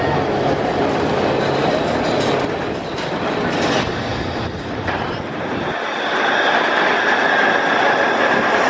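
Bolliger & Mabillard wing coaster trains and lift machinery running. A steady rattling rumble changes abruptly about five and a half seconds in to a higher, steadier mechanical whir with a faint steady tone, as a loaded train climbs the lift hill.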